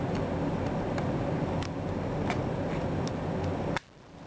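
Light clicks and taps of hard plastic model kit parts being handled and fitted together, several separate clicks over a steady background hum. The sound cuts out abruptly near the end and fades back in.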